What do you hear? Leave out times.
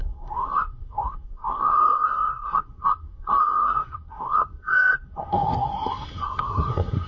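A person whistling a short tune: about eight notes, several sliding up into pitch, a few held longer.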